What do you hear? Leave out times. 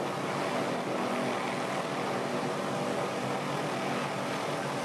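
Small helicopter hovering in place, its rotor and engine making a loud, steady drone at an unchanging pitch.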